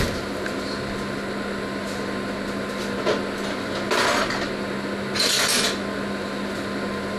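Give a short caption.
Kitchen handling noises over a steady low hum: scattered knocks and clatter of pots and utensils.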